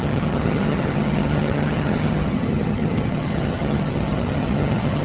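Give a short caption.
A heavy diesel engine idling steadily.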